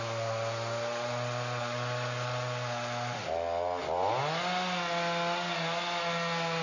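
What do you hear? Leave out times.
Petrol two-stroke chainsaw running hard as it rips lengthwise through a log to make a beam. Its pitch dips and recovers a few times as it works through the cut.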